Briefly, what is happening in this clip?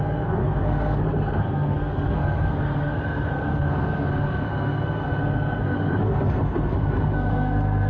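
Inside a moving city bus.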